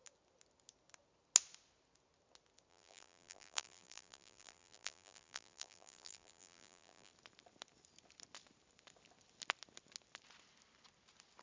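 Wood campfire crackling, with irregular sharp pops and ticks and one loud pop about a second in.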